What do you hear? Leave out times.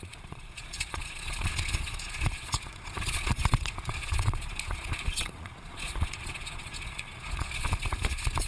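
Downhill mountain bike ridden fast over a dirt trail: a heavy rumble of wind on the microphone, with rattles and knocks from the bike and tyres over bumps and loose stones.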